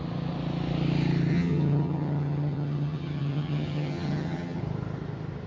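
Motor vehicles passing by: engine and road noise swells and fades twice, loudest about one and a half seconds in and again about four seconds in, over a steady low hum.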